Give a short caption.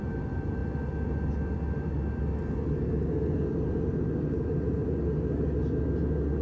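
Steady jet airliner engine drone heard from inside the passenger cabin: a low rumble with faint steady whining tones above it.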